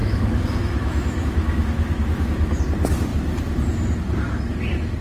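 A low, steady engine rumble from a running motor vehicle, easing slightly toward the end, with a few short bird chirps and one sharp click about three seconds in.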